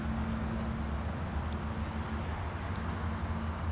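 2016 Honda Pilot's 3.5-litre V6 idling steadily: a low rumble with a steady hum over it.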